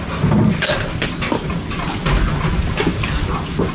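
Scattered light knocks and clatters, about half a dozen irregular ones, of things being handled and moved about in a container.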